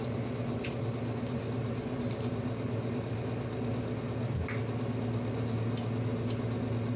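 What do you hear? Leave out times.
Scattered sharp clicks and cracks, about eight spread across the stretch, as seafood-boil food is picked apart and its shells cracked by hand over a plastic bag. A steady low hum runs underneath.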